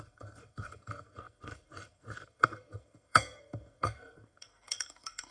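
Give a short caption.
Metal spoon stirring a crumbly brown-sugar cookie mixture in a ceramic bowl.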